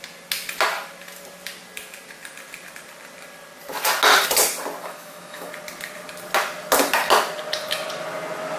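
Phillips screwdriver working screws out of a hard plastic toy case: scattered small clicks and knocks of metal on plastic, with a louder cluster of knocks about four seconds in and a few more near the end.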